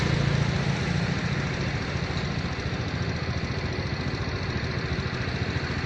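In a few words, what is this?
motor vehicle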